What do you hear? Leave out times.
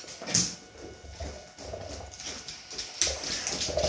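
A Dalmatian mouthing and chewing a hard treat-dispensing dog toy on a tiled floor, nosing at the biscuit crumbs spilled from it. The sound is a string of irregular soft mouth noises with scattered short knocks.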